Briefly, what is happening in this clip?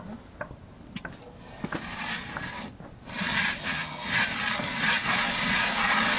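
Hand-cranked ice auger biting into lake ice: a few light clicks and knocks.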